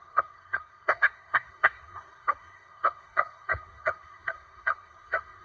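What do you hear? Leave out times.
Turkey yelping.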